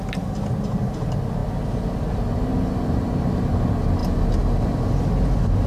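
Toyota sedan's engine and road noise heard from inside the cabin as the car drives slowly, the engine note rising slightly about halfway through. A faint click near the start.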